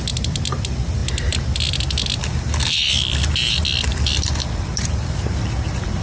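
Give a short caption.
Cicada held in the hand giving its rattling distress buzz in bursts.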